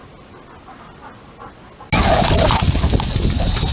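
A German Shepherd panting softly in a quick, even rhythm. About two seconds in, this cuts to a sudden loud rushing noise that stays steady.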